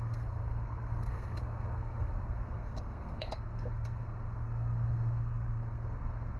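A steady low mechanical hum runs throughout, with a few light clicks and taps, the sharpest about three and a half seconds in, as cans of PVC primer and cement and plastic pipe fittings are handled.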